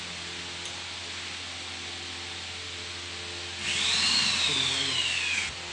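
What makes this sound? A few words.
power tool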